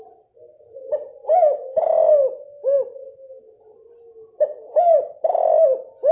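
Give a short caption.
Female spotted dove cooing: two short phrases of arched, rising-and-falling coos.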